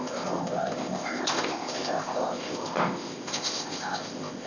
shopping in Kasko grocery store in Husavik, Iceland
Iceland, 21 July 2010